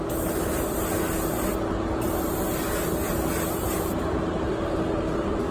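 Paasche Talon double-action airbrush spraying paint with a steady hiss, cut off briefly twice and then stopping about four seconds in. A steady low hum runs underneath.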